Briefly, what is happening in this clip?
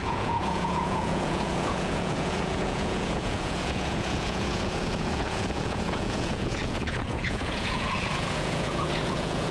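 A racing engine running hard at speed, its pitch rising and falling repeatedly as the revs change through the lap, over a steady rush of noise.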